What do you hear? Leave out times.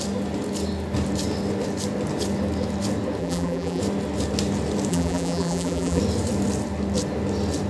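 Soft, sticky clicks and pats of hands pressing moist sabudana and potato mixture into flat cutlet patties, scattered unevenly through, over a steady low hum. A few faint, short high chirps come through now and then.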